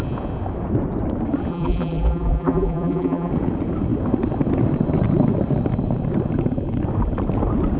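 Low, dense rumbling sound-design ambience of a bloodstream, with a crackling texture and faint thin high tones above it.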